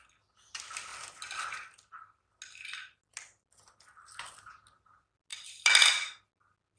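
Popcorn being handled around a small plate and a plastic popcorn tub: a run of short, irregular clinks and rattles, the loudest a brief rattle about five and a half seconds in.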